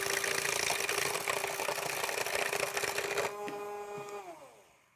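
Cuisinart EvolutionX cordless hand mixer whipping egg whites in a stainless steel bowl, its motor running at a steady pitch with the beaters whirring through the whites. About three and a half seconds in it is switched off and the motor winds down with a falling pitch.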